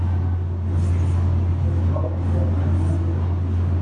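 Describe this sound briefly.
Steady low mechanical hum from a running motor, with a few brief rustling scrapes as a hand works filling out of a plastic tub.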